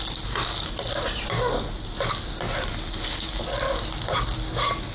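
Crushed garlic with bay leaf and cinnamon sizzling in hot oil in a non-stick pan while a spatula stirs and scrapes it, giving sharp taps every half-second or so over a steady sizzle. This is the sauté stage of the tempering, frying the garlic until its raw smell is gone.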